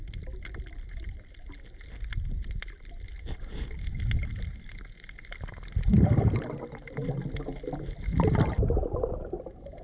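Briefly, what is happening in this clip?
Muffled underwater sound picked up by a camera held below the surface.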